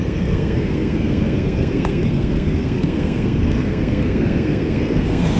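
Steady rush of water pouring over a dam spillway and churning in the pool below.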